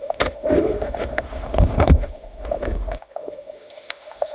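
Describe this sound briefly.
Muffled underwater water noise picked up by a submerged camera.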